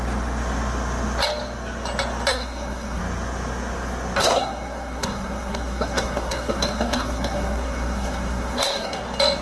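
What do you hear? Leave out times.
Scattered metal clinks and knocks from a homemade gate latch of scrap steel pipe and square bar being worked by hand, over a steady low hum.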